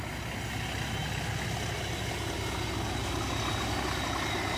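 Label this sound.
diesel locomotive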